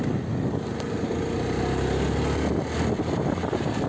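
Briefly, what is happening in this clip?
Motorcycle engine running while riding along.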